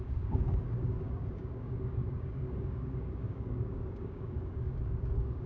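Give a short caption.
Car driving at a steady speed.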